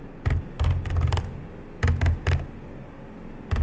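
Laptop keyboard being typed on: separate keystrokes, each a sharp click with a dull thump, in short groups about half a second in, around one second, around two seconds and again near the end.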